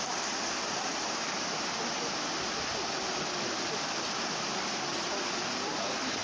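Steady, even outdoor background hiss, with no distinct sounds standing out.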